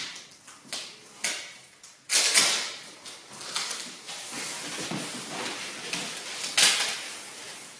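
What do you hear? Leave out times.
Adhesive tape being pulled off its roll in repeated strips, a harsh ripping sound each time, while a rolled tatami mat is taped shut for a test cut.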